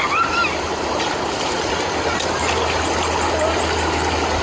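Stream water rushing steadily over rocks in a fast current. A short high call is heard near the start, and a single sharp click about halfway.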